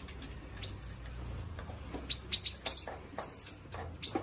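Small songbirds chirping: short, sharp, high chirps, single ones about a second in, a cluster from about two to three seconds, then a quick run of three and one last chirp near the end.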